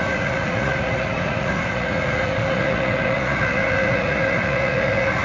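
Flatbed tow truck running with a steady whine from its hydraulics and winch as the wrecked car is pulled up onto the tilted bed.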